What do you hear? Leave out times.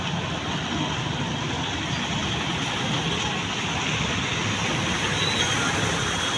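Steady noise of auto-rickshaw and motorcycle traffic driving through a flooded street, small engines running over the wash of tyres through standing water.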